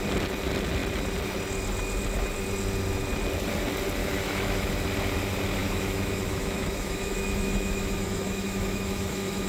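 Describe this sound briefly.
Helicopter engine and rotor running steadily and loud, heard from inside the cabin with the doors off, with a low rumble.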